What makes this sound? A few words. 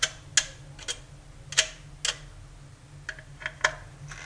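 switch board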